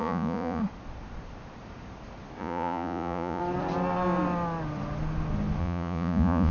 Olancha, CA, USA - Cows Mooing and Ambient Traffic
Metabolic Studio Sonic Division Archives:
Herd of cattle grazing and mooing alongside highway, along with ambient sounds of cars and airplanes. Recorded on Zoom H4N